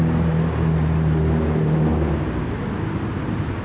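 City street traffic noise, with a low steady hum in the first half that fades about two and a half seconds in.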